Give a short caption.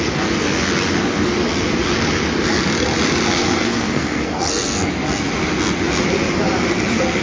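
Supercross dirt bikes running and revving around the track, a steady engine drone heard from the stands of a domed stadium, mixed with crowd chatter.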